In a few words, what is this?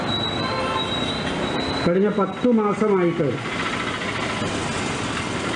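road traffic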